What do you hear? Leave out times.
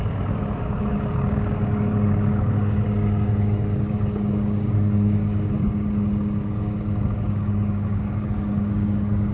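Diesel engine of an articulated Karosa city bus running at close range, a steady low drone.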